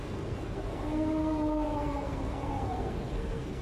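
A woman in labour moaning through a contraction: one long held vocal tone of about two seconds, starting about a second in, rising slightly and then falling away.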